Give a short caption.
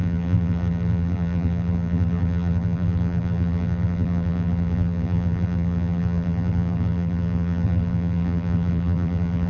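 Steady cabin noise of a Boeing 737-800 climbing after takeoff: its CFM56-7B turbofan engines at climb power and the rush of air, heard from inside the cabin, heaviest in the low range and unchanging throughout.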